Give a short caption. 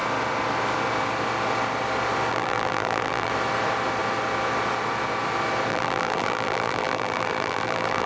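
Circular sawmill running steadily, its power unit and big blade turning without cutting, a steady hum made up of many tones.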